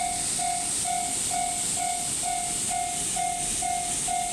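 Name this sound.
level crossing bell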